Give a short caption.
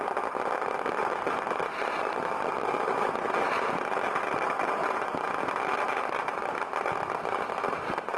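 Many fireworks and firecrackers going off at once across a city, their crackling and popping blending into one steady, unbroken wash of noise.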